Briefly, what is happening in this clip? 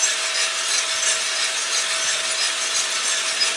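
Cormorant CR600 gas coffee roaster running mid-roast: coffee beans tumbling and rustling in the rotating drum over the steady rush of the exhaust fan and gas burner, with a steady hum. The beans are still in the drying phase, before dry end and first crack.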